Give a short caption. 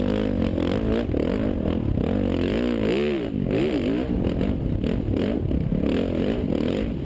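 Dirt bike engine revving up and down again and again as the bike accelerates and backs off on a trail, with rumble and knocks from the helmet-mounted camera's microphone.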